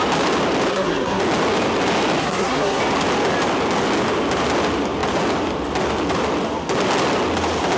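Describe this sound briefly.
Aerial fireworks display.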